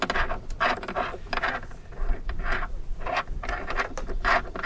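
Repeated short scraping and rubbing of plastic and metal parts as the lever hub and washer of a Lewmar (Whitlock) single-lever engine control are worked into place by hand, about two scrapes a second.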